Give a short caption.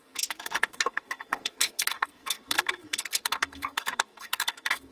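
Rapid, uneven scratching and scraping on metal as dirt and grime are cleaned by hand off the earth-strap mounting point on a van's steel chassis.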